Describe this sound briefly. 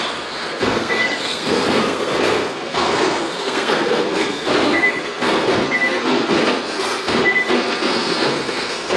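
Electric 1:10 short-course RC trucks racing on an indoor carpet track: a steady mix of motor whine and tyre noise echoing in the hall.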